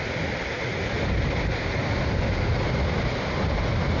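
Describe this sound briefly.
Steady rushing of the Niagara River's rapids and falls, with wind buffeting the microphone in uneven low gusts.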